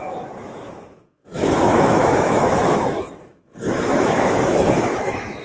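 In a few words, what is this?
torch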